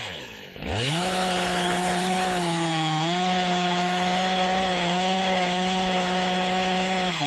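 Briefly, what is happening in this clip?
Husqvarna 181 SE two-stroke chainsaw cutting through a pine log at full throttle, its pitch dipping and rising again as the throttle is eased and reapplied between cuts.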